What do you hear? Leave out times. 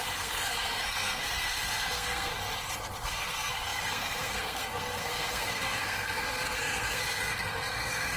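Steady drone of a running machine, with a high whine over a broad rushing noise.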